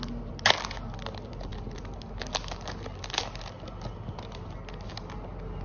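Basketball card pack wrapper being torn open and crinkled by hand, a run of crackles with the loudest rip about a second in and more crinkling around the middle.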